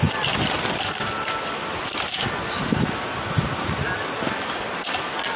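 Small sharp clicks and taps of tits at a plastic-bottle feeder, their bills and claws striking the plastic as they take sunflower seeds. They come in short clusters about a second in, around two seconds and near five seconds.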